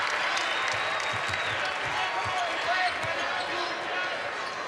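A basketball being dribbled on a hardwood court, repeated low bounces over the steady murmur of an arena crowd.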